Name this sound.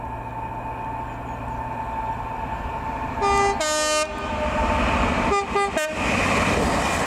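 train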